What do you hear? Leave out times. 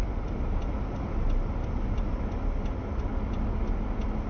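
Road and engine noise inside a moving car's cabin: a steady low rumble.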